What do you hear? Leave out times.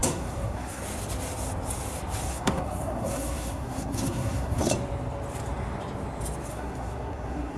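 A rag rubbing and wiping around the inside of the metal bowl of an oil bath air filter.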